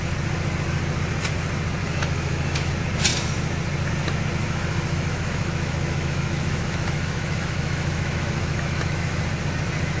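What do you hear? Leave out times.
Steady low hum of an idling vehicle.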